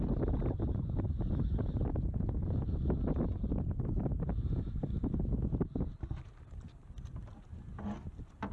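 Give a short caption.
Boat motor speeding up.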